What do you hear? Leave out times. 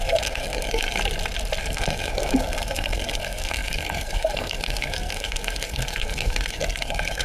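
Underwater ambience heard through a submerged camera: a steady hiss and low rumble with many scattered sharp clicks and crackles.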